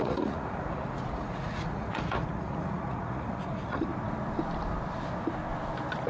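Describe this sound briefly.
Wooden boards knocking and clacking against each other as lengths of 1x2 framing and pallet board are sorted and pulled out. Sharp, scattered knocks.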